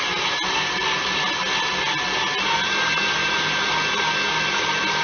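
Electric mixer running steadily, its beater churning sweet potato pie batter in a glass mixing bowl, with a steady motor hum and a faint high whine.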